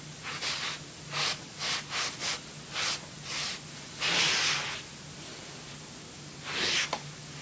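A puppy sniffing and snorting close to the microphone: a string of short breathy puffs, with a longer puff about four seconds in and another near the end.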